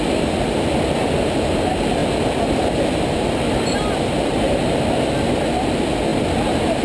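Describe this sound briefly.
Steady, loud rush of water from a FlowRider-type sheet-wave machine, water pumped up and over the ramp.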